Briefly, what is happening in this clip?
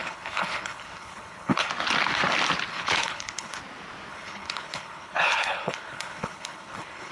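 Intermittent rustling and crackling with scattered sharp clicks.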